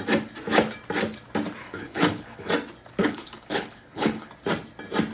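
Popcorn ceiling texture being scraped off by hand with a scraper in short, quick strokes, about two a second.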